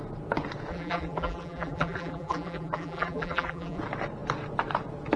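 A utensil stirring dry cornmeal and flour in a plastic container: faint, irregular scrapes and clicks, several a second.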